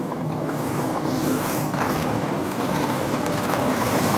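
Steady rushing outdoor noise with a few faint clicks and scrapes of a knife working at an oyster shell, and one sharper click near the end.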